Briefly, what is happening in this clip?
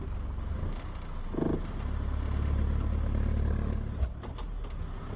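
Land Rover Defender 90's engine working as the vehicle crawls over rough, muddy off-road ground.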